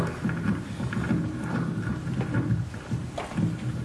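Microphone handling noise: a low, irregular rumbling and crackling with a few soft knocks.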